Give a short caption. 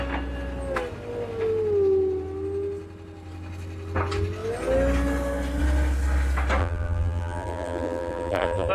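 Cat skid steer's diesel engine running.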